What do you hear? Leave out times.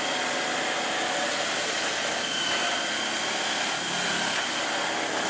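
Multiple tie tamper (railway track-tamping machine) running continuously, its engine, hydraulics and vibrating tamping tines working in the ballast. There is a steady high whine over the machine noise.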